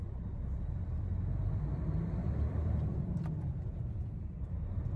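Tipper truck's diesel engine running, heard from inside the cab: a steady low drone that rises a little in the middle and then eases back.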